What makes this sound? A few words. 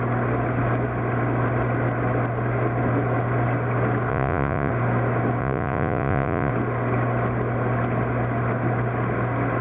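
motor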